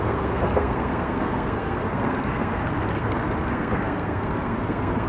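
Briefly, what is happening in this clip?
Steady outdoor background noise of distant street traffic.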